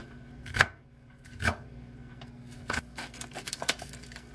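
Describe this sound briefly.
Kitchen knife chopping a green onion (daepa) on a wooden cutting board.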